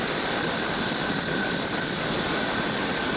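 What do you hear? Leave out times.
Ryobi One+ 18-volt cordless circular saw cutting steadily along a door, a continuous high whine from motor and blade in the wood. The blade is a bit dull and the battery is getting weak.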